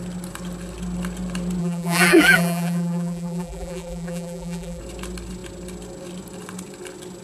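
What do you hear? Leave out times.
Small screwdriver driving an M3 bolt through a 3D-printed plastic extruder body: faint, scattered clicks and scrapes of metal tool and bolt on plastic over a low steady hum.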